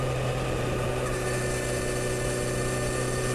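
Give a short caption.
Kawasaki Z900RS's inline-four on its stock full exhaust system, running steadily under way on the road. The engine note drifts slowly in pitch.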